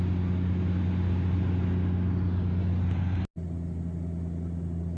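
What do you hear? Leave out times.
Cabin drone of a Bombardier Dash 8 Q400 turboprop in cruise: a steady low hum from the propellers over engine and airflow noise, heard from inside the passenger cabin.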